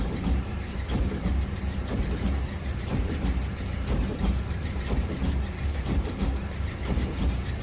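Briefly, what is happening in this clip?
Welded wire mesh machine running: a rhythmic, repeating clatter of the welding heads and wire feed over a steady low hum.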